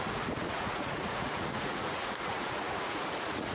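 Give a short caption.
Wind buffeting the camera microphone over the wash of surf on the coastal rocks: a loud, steady rushing noise.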